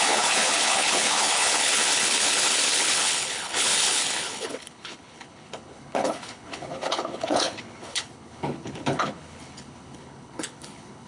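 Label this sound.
power ratchet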